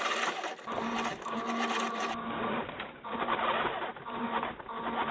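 Drive motor and gearbox of a 1/6-scale remote-control Opel Blitz truck whining in short spurts, stopping and starting several times as the truck is driven.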